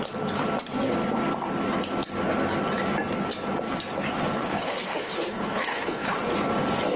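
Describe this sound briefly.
Close-miked chewing of sticky purple-rice bread coated in thick yellow sauce: continuous wet, sticky mouth sounds with many small smacks and clicks. A thin steady high tone hums underneath.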